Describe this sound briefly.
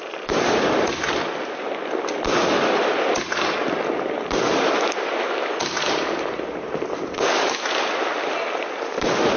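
Aerial fireworks going off in a steady barrage.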